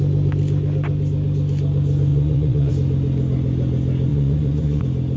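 Nissan GT-R R35's twin-turbo V6 idling through a straight-piped Armytrix titanium valvetronic exhaust: a steady, deep drone that eases slightly lower in pitch about four seconds in.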